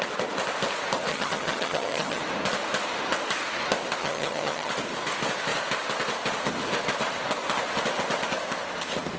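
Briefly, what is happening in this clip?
A long string of firecrackers laid along the kerb going off in a rapid, continuous crackle of bangs.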